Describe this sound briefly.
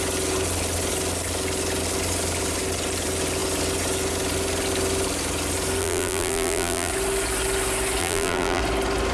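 An engine running steadily, driving the pump that loads water and chemical into a crop sprayer's tank.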